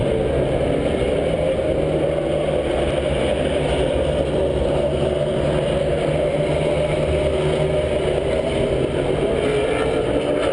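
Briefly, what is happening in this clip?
A field of NASCAR stock cars' V8 engines running at speed, many engine notes overlapping and rising and falling as cars go by.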